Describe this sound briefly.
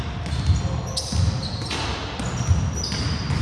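Basketball bouncing repeatedly on a hardwood court during play, with short, high sneaker squeaks between the thuds.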